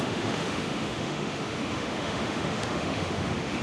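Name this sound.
sea waves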